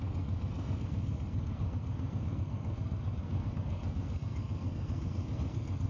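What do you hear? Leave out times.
Cruiser motorcycle engine idling steadily at a standstill, a constant low engine note with no revving.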